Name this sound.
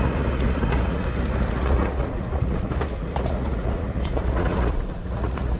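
wind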